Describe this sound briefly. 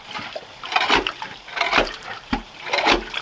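Water pouring steadily through a pond's drain opening as its clay plug is pulled out.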